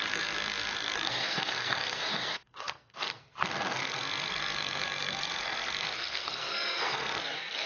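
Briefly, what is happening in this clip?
Cordless drill boring holes through pine 2x4 framing in several long runs, its motor speed rising and falling.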